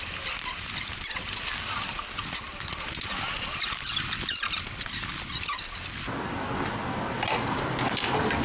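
Abrasive sheet rubbed by hand over a grey-primed metal lamp part: quick, scratchy sanding strokes. About six seconds in it gives way to a quieter steady background with one sharp click.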